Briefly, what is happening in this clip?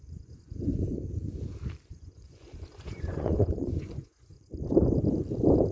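Open-field outdoor ambience.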